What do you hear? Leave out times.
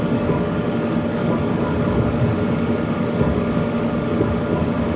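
Steady hum of a CNC milling machine's drives and fans as it runs a touch-probe vector calibration cycle.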